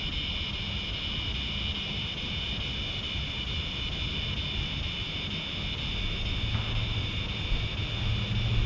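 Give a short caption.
Steady high-pitched insect chorus.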